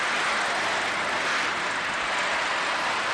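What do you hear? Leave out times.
Steady wind and road noise inside a moving Alfa Romeo 75 1.6, with its carburetted engine running underneath at an even pace.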